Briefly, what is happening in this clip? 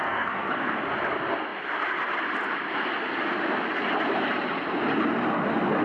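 Four BAE Hawk T1 jets flying overhead in close formation, their Adour turbofan engines giving a steady, loud jet noise.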